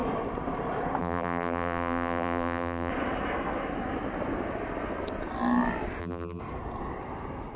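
Boeing 737 airliner flying low, a steady jet engine rush. A brief pitched sound rises over it about five and a half seconds in.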